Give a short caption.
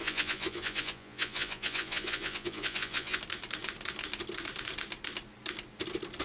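Wide-carriage manual typewriter being typed on.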